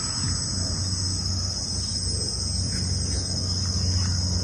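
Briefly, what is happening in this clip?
Steady outdoor background noise: an even high drone over a low hum.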